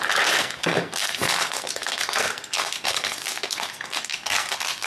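Foil blind-bag wrapper crinkling and crackling as fingers work it open, a dense run of small irregular crackles.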